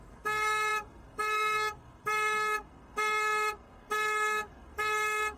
Geležinkelio stotis, Kaunas, Lithuania - City atmosphere interrupted by a car alarm
An older man was sitting alone in a parked car, apparently locked-in by his relatives. While waiting for them to return from wherever they've gone to, he occasionally set of a car alarm, probably by slight movements. Careful, the alarm sound is much louder than the surrounding atmosphere! Recorded with ZOOM H5.
Kauno apskritis, Lietuva, 13 May 2021